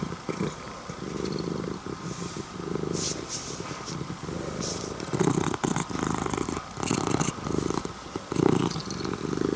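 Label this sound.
cat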